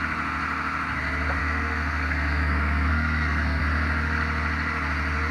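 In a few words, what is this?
forwarder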